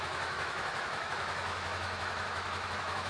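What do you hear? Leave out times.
Honda Rebel 500's parallel-twin engine idling steadily.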